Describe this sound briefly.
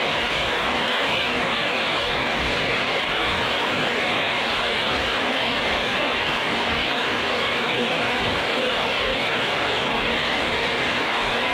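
A maize flour milling plant running: roller mills and their electric motors make a steady, loud machine noise that holds even throughout.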